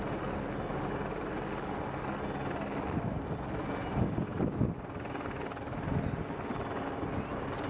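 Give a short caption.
Steady engine drone: several motors running together, with a cluster of pitched tones over a continuous rumble that barely changes in loudness.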